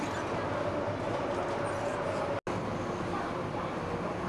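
Hong Kong MTR subway train running, heard from inside the carriage as a steady rumble and hiss with a faint steady whine. The sound cuts out for a split second about halfway through.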